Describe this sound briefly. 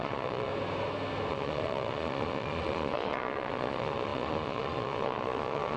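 Monarch 36NN heavy-duty engine lathe running under power: the headstock drive and gearing give a steady mechanical hum with several steady tones as the 32-inch four-jaw chuck turns. The sound shifts slightly a few times.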